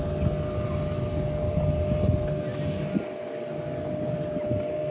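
Motorboat engine running steadily at speed, a constant engine note over a low rumble, with wind buffeting the microphone in irregular low thumps.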